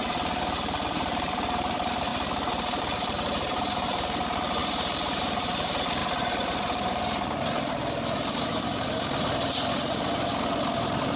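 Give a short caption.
Engine-driven saw running steadily.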